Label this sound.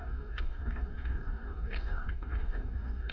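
rollerski poles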